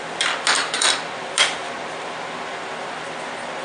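Small plastic parts of an RC truck model kit clicking together as they are handled and fitted by hand: a quick cluster of four or five sharp clicks about half a second in, then only a faint steady background hum.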